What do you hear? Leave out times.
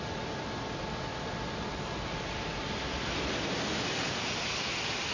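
Coupled E3 and E2 series Shinkansen trains running along the platform.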